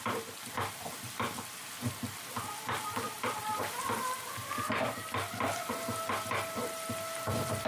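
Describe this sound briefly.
Eggplant pieces deep-frying in hot oil.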